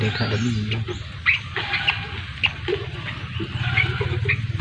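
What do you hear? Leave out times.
Downy hawk chick giving short, high begging calls while being hand-fed scraps of meat, over a steady low hum.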